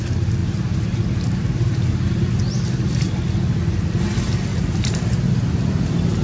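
Steady low hum of an idling engine, with light crackles and one short, high, rising chirp about two and a half seconds in.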